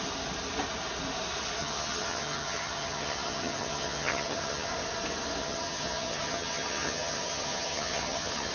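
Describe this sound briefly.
Rebuilt Merchant Navy class steam locomotive 35028 'Clan Line' hissing steam from its cylinder drain cocks.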